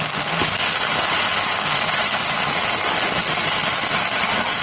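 Open wood fire crackling under a boiling pot: a steady hiss sprinkled with many small pops and crackles.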